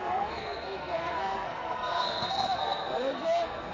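Indistinct overlapping voices of spectators and wrestlers in a large sports hall, with a few dull thuds mixed in.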